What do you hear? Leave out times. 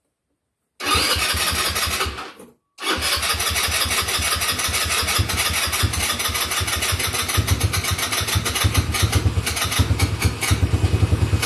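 First start of an Icebear Maddog Gen 4 150cc scooter's single-cylinder four-stroke engine.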